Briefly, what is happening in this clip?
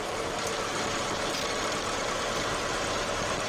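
Case 885XL tractor's diesel engine running steadily while driving.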